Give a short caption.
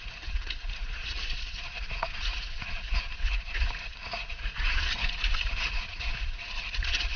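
Mountain bike clattering down a rocky trail: tyres grinding over loose stones and the bike knocking over rocks, with wind buffeting the microphone in a steady low rumble.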